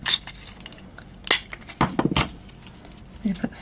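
A desktop Scotch tape dispenser being handled on a craft table: tape pulled off and torn on the cutter, with a few sharp clicks and knocks, the strongest about one and a half seconds in and a quick run around two seconds.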